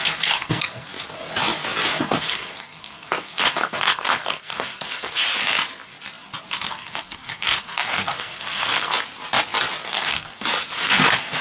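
Scissors snipping and parcel packaging crinkling and tearing as a package is cut open, with irregular sharp clicks and crackles.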